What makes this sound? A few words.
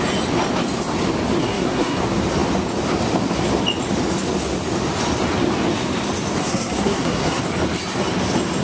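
freight train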